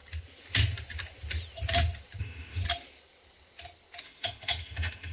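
Screwdriver tightening a screw in the top cover of a pressure vacuum breaker: a run of irregular light clicks and ticks, with a short pause about halfway through.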